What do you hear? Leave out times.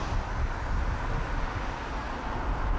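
Kotoden Shido Line electric train approaching slowly.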